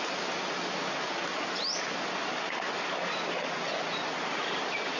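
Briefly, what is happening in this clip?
Outdoor ambience.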